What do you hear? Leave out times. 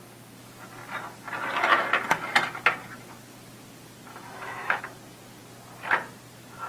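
Small steel ball rolling and clicking through the plastic tracks of a Perplexus Epic maze sphere as it is tilted, in several short rattling runs.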